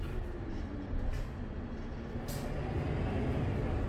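MAN A22 city bus with Voith automatic gearbox running under way, heard from inside the cabin: steady low engine and road rumble with a faint drivetrain whine. Brief hisses come about a third of a second, one and two seconds in, the last the strongest.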